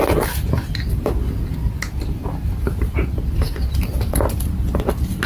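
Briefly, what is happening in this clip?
Small wooden puzzle pieces being handled and pressed together: irregular clicks and taps.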